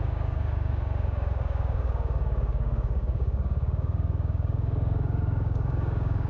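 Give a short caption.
Motorcycle engine running steadily while under way.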